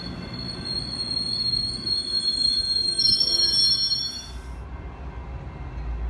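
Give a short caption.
Metra commuter train, a diesel locomotive with stainless bilevel passenger cars, passing close by with loud rolling noise from its wheels on the rails.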